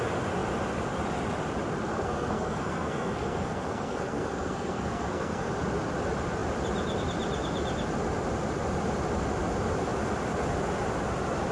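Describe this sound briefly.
Steady surf: waves breaking just offshore and washing in over a flat volcanic rock shelf, a continuous even rushing without pauses.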